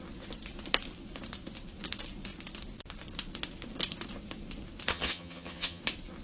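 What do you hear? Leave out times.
Wood fire crackling in a fireplace.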